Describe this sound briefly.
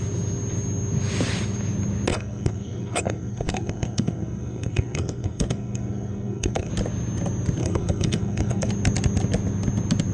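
Typing on a computer keyboard: irregular key clicks through most of the stretch.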